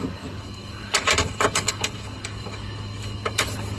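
Small clicks and taps of a metal frunk latch and its 10 mm bolts being set by hand into a plastic mounting frame. A quick cluster of clicks comes about half a second in, a few lighter ones follow, and one sharp click comes near the end, over a faint low hum.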